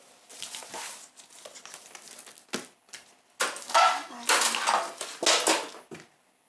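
Rummaging on a floor: soft paper rustling, then louder knocks and scrapes as a box is pulled across the floor and handled, loudest about four and five and a half seconds in.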